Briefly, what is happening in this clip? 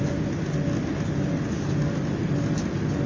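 Inside a Class 175 diesel multiple unit running at speed: the steady drone of its underfloor diesel engine over the rumble of wheels on rails, with a few faint clicks.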